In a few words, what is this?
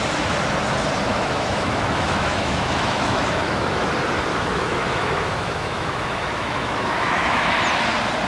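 jet engine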